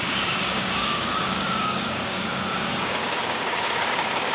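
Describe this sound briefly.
Ready-mix concrete mixer truck running steadily while discharging concrete down its chute, with a steady whine over the engine noise and a couple of sharp knocks.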